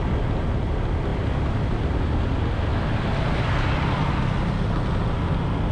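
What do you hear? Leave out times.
Steady wind rushing over the microphone of a moving rider, with road noise underneath.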